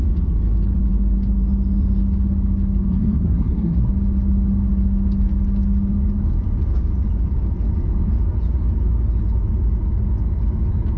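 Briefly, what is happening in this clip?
Steady low rumble inside an airliner's cabin.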